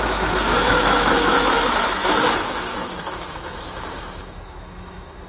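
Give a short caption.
Cordless Milwaukee impact driver driving a half-inch #8 stainless sheet-metal screw through aluminium mesh into a truck fender.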